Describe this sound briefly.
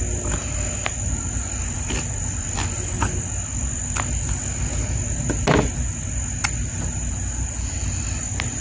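Crickets trilling in one steady high-pitched tone.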